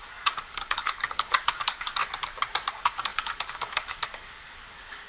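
Typing on a computer keyboard: a quick, irregular run of key clicks that stops about four seconds in.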